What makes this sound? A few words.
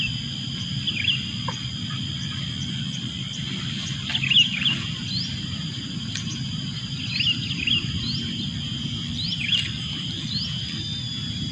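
bird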